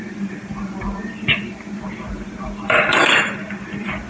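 A clatter of kitchenware: a sharp knock about three seconds in, followed at once by a brief rattling clatter, the loudest thing here. Before it there are only faint small noises.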